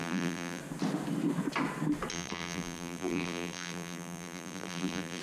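Scattered light clicks and knocks, most of them in the first three seconds and sparser after, from handling during rear brake work on a car.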